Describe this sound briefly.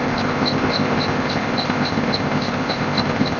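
Aircraft cabin noise.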